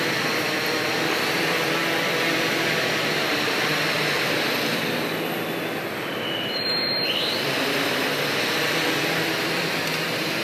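Workhorse multirotor delivery drone's propellers humming steadily, the hum easing off about halfway through as it sets down on the floor to leave its package, then building again as it lifts off.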